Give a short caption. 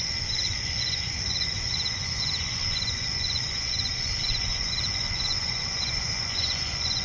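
Crickets chirping in a night-time swamp ambience.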